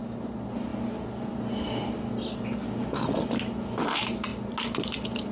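Plastic squeeze bottle of ketchup handled over a metal baking tray: a short rustling hiss about four seconds in, then a few sharp clicks, over a faint steady hum.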